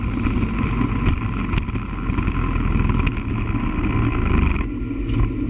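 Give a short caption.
Motorcycle engine running while riding along a road, with steady road and wind noise.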